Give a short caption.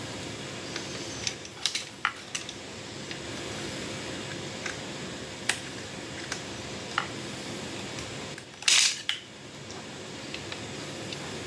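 Scattered small metallic clicks and clinks of hands working at a motorcycle's brake pedal and footpeg bracket while the brake light switch spring is hooked back on, over a steady background hum.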